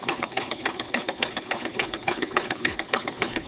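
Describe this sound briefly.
Portable Janome electric sewing machine running steadily, the needle stitching in a fast, even rhythm while sewing one side of a buttonhole.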